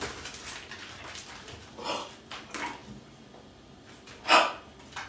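A dog panting and breathing hard during play, with a few short huffs and one louder sharp huff almost four and a half seconds in.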